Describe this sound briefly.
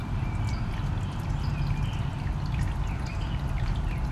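Steady low background rumble with faint, short high-pitched chirps scattered through it.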